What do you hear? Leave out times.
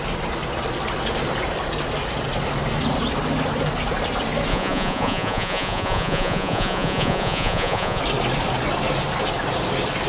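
Pool water trickling and splashing steadily without a break.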